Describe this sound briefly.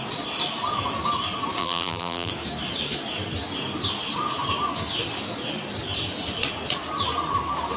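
Outdoor ambience.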